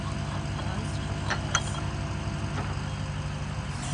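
Geoprobe direct-push drilling rig's engine running steadily, with a couple of light metallic clicks about one and a half seconds in.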